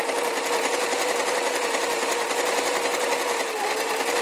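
Elgin Genius JX 4000 electric sewing machine running fast, stitching through a cotton fabric scrap: a steady rapid needle rhythm over the motor hum. It slows slightly just before stopping abruptly at the end.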